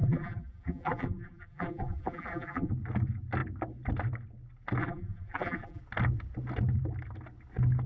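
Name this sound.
water lapping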